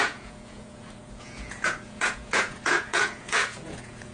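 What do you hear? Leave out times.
Toy swords clacking together in a play sword fight: a string of sharp, uneven clacks, some in quick runs.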